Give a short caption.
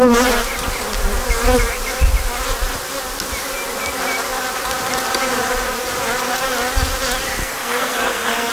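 Honey bees buzzing over an open hive: a steady hum that swells briefly now and then as bees pass close.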